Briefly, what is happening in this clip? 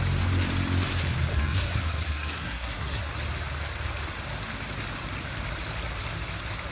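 Wind buffeting the microphone as a low rumble that swells and eases, over the steady rush of a small river flowing through rocky shallows.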